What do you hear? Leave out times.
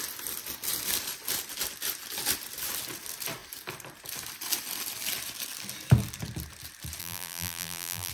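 Clear plastic packaging bag crinkling and rustling as it is handled and pulled off a handheld vacuum cleaner, in irregular spells with short pauses.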